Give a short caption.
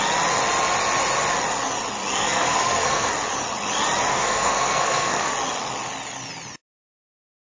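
An electric drill spins a converted mixer universal motor as a generator, with the trigger pulled in repeated bursts.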